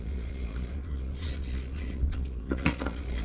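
A fillet knife scraping and slicing along a brown trout's backbone on a wooden fillet board, in soft strokes, with one sharp knock against the board a little after two and a half seconds in. A steady low hum runs underneath.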